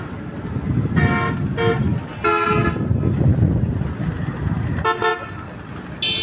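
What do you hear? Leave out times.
Vehicle horns honking in about six short blasts, each several tones sounding together.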